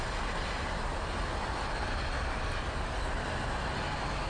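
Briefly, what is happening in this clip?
Jet airliner engines running steadily, heard across the airfield, a broad even hum with a low rumble of wind on the microphone.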